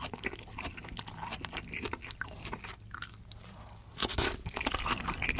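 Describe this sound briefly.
Close-miked chewing of a Lotteria Hanwoo beef burger, a run of wet mouth sounds with crisp crunches.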